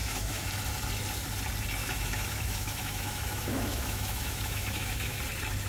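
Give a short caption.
Steady low hum of a large indoor atrium's room ambience, with a faint murmur of distant voices.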